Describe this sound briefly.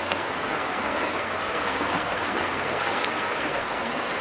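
Fast, swollen river rushing steadily over shallow rapids.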